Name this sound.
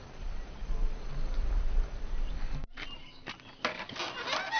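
animal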